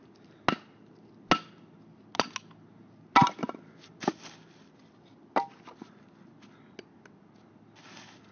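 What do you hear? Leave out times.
Wooden baton striking the spine of a Schrade SCHF1 fixed-blade knife to drive it down through a board and split it.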